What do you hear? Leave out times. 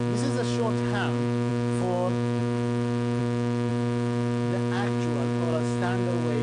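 Steady electrical mains hum, one low buzzing tone with a stack of higher overtones, holding unchanged throughout.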